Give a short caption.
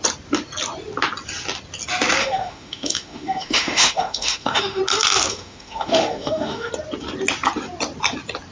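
Chewing and biting a waffle topped with scrambled eggs: many short, wet mouth clicks.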